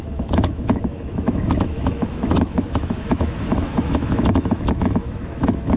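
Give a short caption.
Bicycle ridden over a bumpy grass towpath: a steady low rumble with constant knocks and rattles as the wheels jolt over the rough ground, and wind buffeting the microphone.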